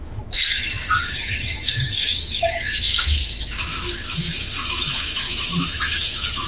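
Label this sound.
toothbrush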